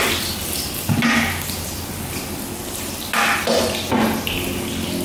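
Water pouring from a plastic watering can onto garden soil, with about five short, sharp knocks and splashes scattered through it.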